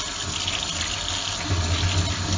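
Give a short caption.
Water spraying steadily from a small nozzle on a plastic tube and splashing over a plastic toy, with a low steady hum from the small DIY pump underneath.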